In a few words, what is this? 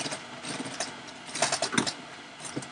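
computer mouse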